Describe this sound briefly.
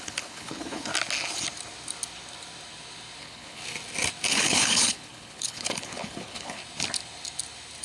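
Packing tape being torn and peeled off a cardboard shipping box, with scattered rustles and knocks as the box is handled.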